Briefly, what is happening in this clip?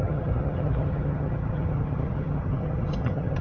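Volvo FH truck's diesel engine and road noise heard inside the cab while driving: a steady low drone with a few light clicks and rattles.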